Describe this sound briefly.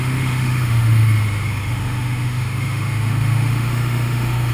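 ATV (quad bike) engine running steadily under way on a dirt track.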